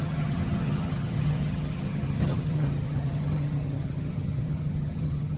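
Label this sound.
engine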